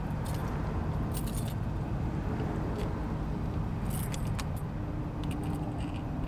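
A bunch of keys jangling and clicking in the entry-door lock of an Airstream travel trailer as it is locked, in several short bursts, over a steady low rumble.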